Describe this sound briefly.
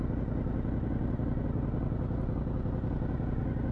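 Honda VFR750's V4 engine idling steadily.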